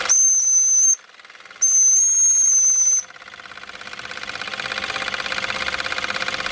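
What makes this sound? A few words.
toy steam engine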